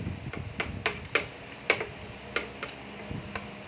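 Metal spoon and fork clinking against a ceramic plate in several sharp, irregularly spaced clicks, with chewing underneath.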